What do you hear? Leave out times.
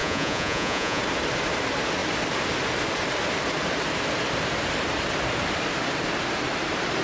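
Water spilling over a river weir and churning in the pool below: a steady, unbroken rushing.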